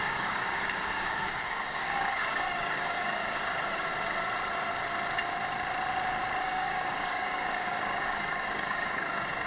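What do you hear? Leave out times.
Rental go-kart engine running at racing speed, heard up close from onboard.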